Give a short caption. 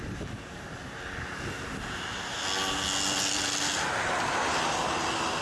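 Wind buffeting the microphone.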